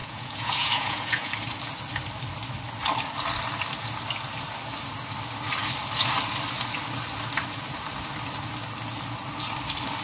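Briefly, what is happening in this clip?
Plantain slices frying in hot oil in a frying pan: a steady sizzling hiss that swells several times as more slices are laid in and turned.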